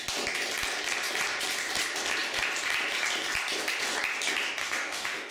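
Audience applause: a roomful of people clapping steadily, thinning slightly just before it cuts off abruptly near the end.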